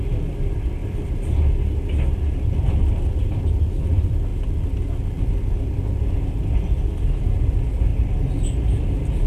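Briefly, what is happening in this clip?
Steady low rumble of a moving passenger train carriage running on the rails.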